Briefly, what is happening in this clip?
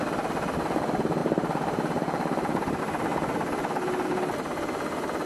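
Steady drone of an aircraft in flight, heard from on board.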